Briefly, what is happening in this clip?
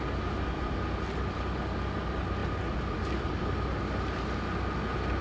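A heavy truck engine idling steadily with a steady high whine over it, typical of a fire appliance left running.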